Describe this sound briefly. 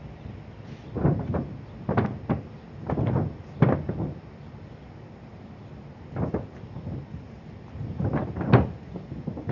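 Irregular dull knocks and bumps in short clusters, from a long-handled paint roller being worked against the edge of a metal mobile home roof to wring out excess roof coating.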